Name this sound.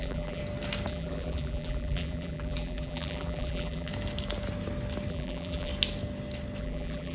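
kitten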